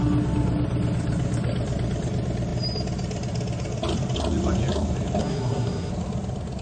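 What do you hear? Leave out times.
Police motorcycle engines running as the bikes pass, fading steadily. A siren yelps briefly.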